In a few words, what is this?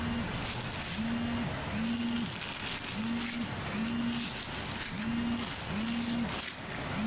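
plastic bag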